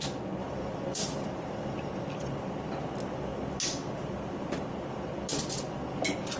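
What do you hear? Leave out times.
Fresh asparagus spears snapped by hand at their woody bases and set down on a foil-lined sheet pan: about eight sharp, irregularly spaced snaps and clicks.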